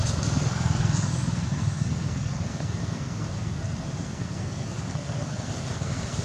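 A steady low rumble with an even hiss over it.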